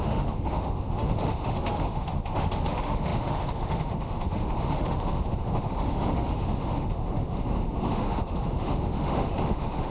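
Bobsled's steel runners sliding fast down an ice track, heard from inside the sled: a loud, steady rumble with constant fine rattling chatter.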